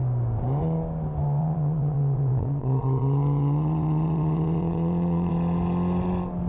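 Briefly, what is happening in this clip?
Hyundai Veloster N's stock exhaust from its 2.0-litre turbocharged four-cylinder, heard from the rear of the moving car. The engine note climbs in pitch and falls back again and again as the car pulls and eases off, with a few short sharp cracks along the way.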